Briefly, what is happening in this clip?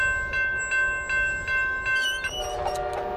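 Train horn sounding a steady multi-note chord over a bell ringing rapidly and evenly.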